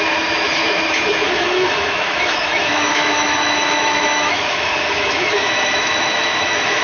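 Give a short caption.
Light clicks and taps from hands handling a 3D printer's plastic carriage parts and drive belt on its gantry rods.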